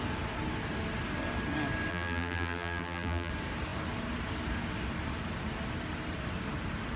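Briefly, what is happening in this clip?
Steady rushing noise of travel along a rain-wet street: tyres hissing on wet pavement and wind, over a low rumble of traffic.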